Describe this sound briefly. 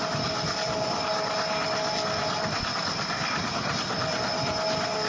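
Passenger train running, heard on board: a steady rumble and hiss of wheels on the track.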